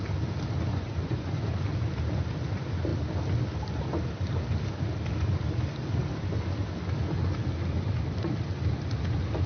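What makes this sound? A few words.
rain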